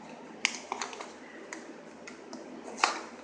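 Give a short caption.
Plastic blister and cardboard backing of a carded Matchbox toy crackling, snapping and tearing in irregular sharp bursts as the package is pulled open by hand.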